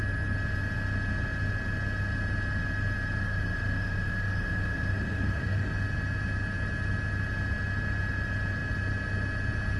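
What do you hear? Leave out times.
Steady helicopter drone: a constant high whine over a low hum and a wash of noise, unchanging throughout.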